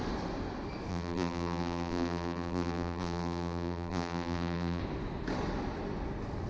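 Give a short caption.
Tennis balls struck by rackets and bouncing on an indoor court, sharp pops at uneven intervals, over a steady rumbling hall ambience.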